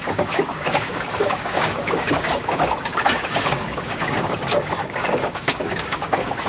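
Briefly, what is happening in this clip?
Bow wash of a sailing dinghy under sail in high winds: water continuously splashing and slapping against the hull in quick, irregular sloshes.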